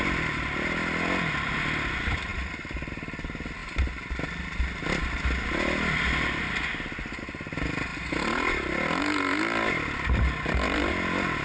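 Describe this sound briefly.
Dirt bike engine heard from on board, revving up and down over and over as it climbs through sand and rocks. Short knocks and clatter come from the bike over rough ground.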